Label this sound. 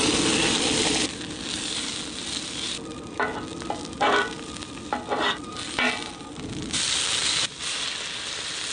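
griddle sizzle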